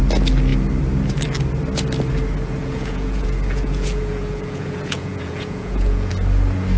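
Low, steady rumbling drone with a faint higher held tone and scattered faint clicks. It eases off through the middle and swells back in low pulses near the end.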